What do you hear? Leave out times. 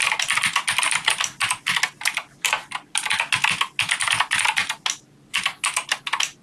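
Typing on a computer keyboard.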